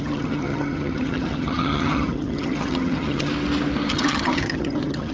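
A hooked walleye splashing faintly at the water's surface beside the boat as it is reeled in, with a few scratchy splashes about four seconds in, over a steady hum.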